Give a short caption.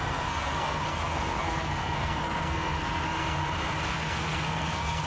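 Train approaching.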